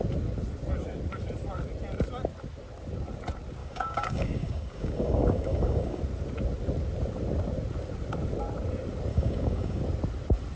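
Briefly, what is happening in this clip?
Rocks being shifted and set in place by hand, quiet for the most part.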